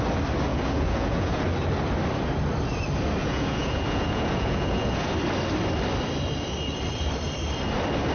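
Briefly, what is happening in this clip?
Autorack freight cars rolling past on steel wheels: a steady rumble and clatter of wheels on rail.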